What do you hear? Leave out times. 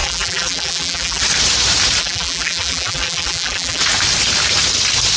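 Steady rain, an even hiss with many separate drops ticking through it.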